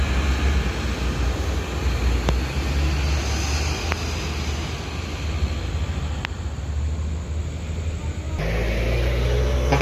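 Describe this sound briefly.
Road traffic on a hill climb: vehicle engines running as minibuses and trucks pass.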